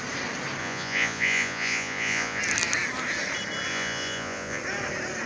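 Ducks quacking, a quick run of repeated calls in the middle, over steady background noise.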